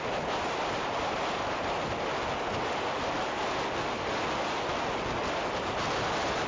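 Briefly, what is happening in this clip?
Steady rush of wind and road noise from a scooter riding at speed, with wind buffeting the microphone.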